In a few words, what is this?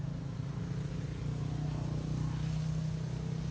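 vehicle engine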